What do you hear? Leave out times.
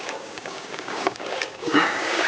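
Scattered knocks and rustling in a small room.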